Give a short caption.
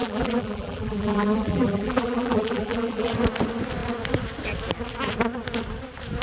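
Honeybees buzzing over an open hive box, a steady hum that wavers slightly in pitch, with scattered scrapes and knocks as the wooden lid is slid back over the box.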